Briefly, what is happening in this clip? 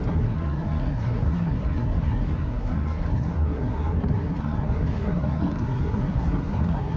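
Steady low rumble of a road vehicle in motion, unchanging throughout.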